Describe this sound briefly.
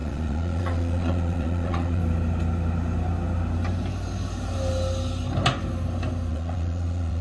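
Excavator's diesel engine running steadily at work.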